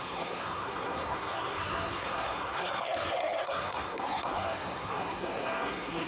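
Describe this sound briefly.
Spectators cheering and shouting over one another during a swimming race, no single voice clear.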